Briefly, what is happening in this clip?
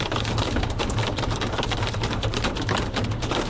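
Large hailstones, golf-ball to tennis-ball sized, pelting a moving vehicle's roof in a continuous, irregular clatter of hard hits mixed with heavy rain, over a steady low hum.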